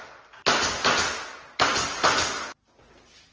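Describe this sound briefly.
Pneumatic nail gun firing into wooden wall trim: over a dozen sharp shots, each with a short hiss of exhaust air, coming in quick pairs and runs.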